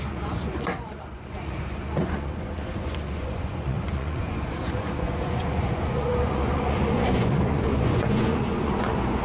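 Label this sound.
traffic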